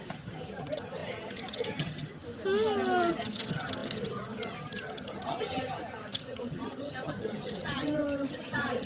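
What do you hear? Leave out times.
Voices of players and people on the sideline calling out across a football pitch, in short scattered shouts.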